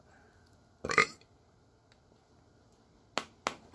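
A man burps loudly once, about a second in. Near the end there are three sharp clicks or taps in quick succession.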